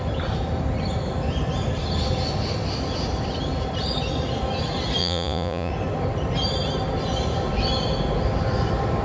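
Low, steady rumble and hum of a diesel-hauled container train drawing near, growing slightly louder. Birds chirp in short bursts over it.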